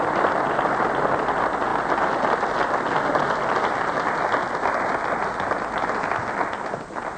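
Studio audience applauding steadily, the clapping dying away near the end.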